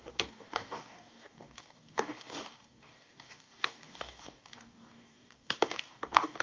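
Homemade glue and liquid-starch slime being kneaded and squeezed by hand in a plastic container: scattered small sticky clicks and squelches, busiest near the end.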